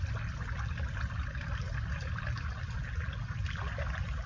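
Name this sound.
fish splash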